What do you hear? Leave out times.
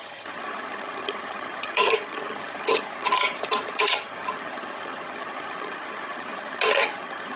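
Tin snips cutting a ribbed steel food can: a handful of short, sharp metallic snips in quick succession.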